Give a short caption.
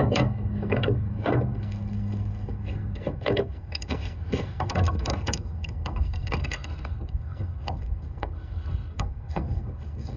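Wrench clinking and tapping against steel hydraulic line fittings as loosened fittings are worked off a tractor backhoe.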